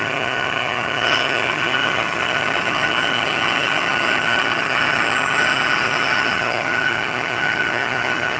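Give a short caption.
XCMG GR135 motor grader's diesel engine running steadily at close range, a continuous mechanical rumble.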